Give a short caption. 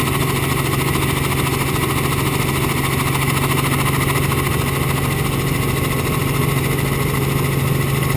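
Robinson R44 helicopter running, heard from inside the cabin: a steady hum of the Lycoming six-cylinder piston engine and rotors.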